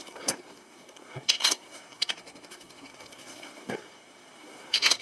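Sparse small metal clicks and clinks of washers and head bolts being fitted by hand onto a Triumph twin's alloy cylinder head, the loudest pair about a second in and a quick cluster near the end.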